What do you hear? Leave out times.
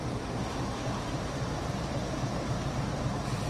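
GEU-40 diesel-electric locomotive's engine running steadily with a low, even drone.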